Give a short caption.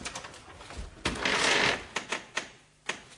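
Wooden floor trapdoor with a metal latch being worked and lifted: a run of clicks and knocks.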